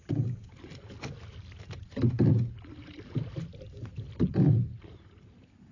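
Knocks and low thuds on a small boat's hull with clicks from handling gear, swelling in three louder surges about two seconds apart.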